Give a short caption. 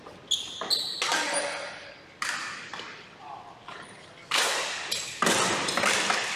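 Ball hockey in a gymnasium: several sharp cracks of sticks and the ball striking each other and the hardwood floor, each echoing through the large hall. Short high squeaks, typical of shoes on the floor, and players' shouts come between them.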